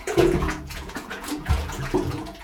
Satlia, Crete - opening in the rock filled with sea water
a hole in the rocks at the sea. waves pumping water into the opening form underneath the rocks. thumpy splashes, pipe like, juicy, metallic reverb.